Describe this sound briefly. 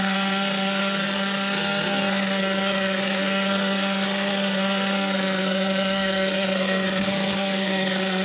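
Picco nitro glow engine of a Serpent Cobra 4WD buggy idling on its first run-up, the glow igniter still on the plug.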